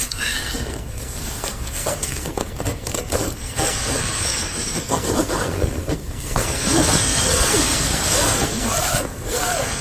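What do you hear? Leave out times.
Zipper on a golf bag's long pocket being slid back and forth along its track, in a series of quick, irregular zipping strokes.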